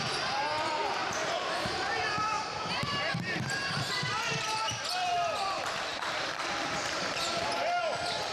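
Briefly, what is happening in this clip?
Basketball game sound in a gym: a ball bouncing on the hardwood floor and sneakers squeaking, over the background chatter of players and spectators.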